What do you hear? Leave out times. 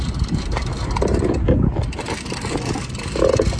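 A fishing reel being cranked as a hooked lake trout is brought up, with scattered clicks and knocks over a steady low rumble of the boat on the water.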